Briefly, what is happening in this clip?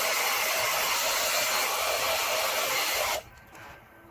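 Handheld hair dryer blowing steadily with a whirring motor.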